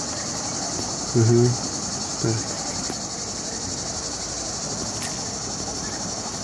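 Insects chirring in a steady, high-pitched drone, with a short voiced murmur about one and a half seconds in.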